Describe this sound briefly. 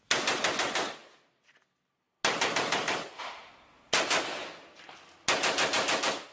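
Gunfire from a Norinco Type 56 AK-pattern rifle in 7.62×39 mm: scattered single shots, each trailing off in echo.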